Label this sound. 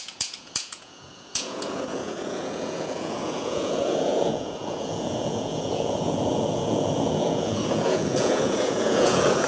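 gas torch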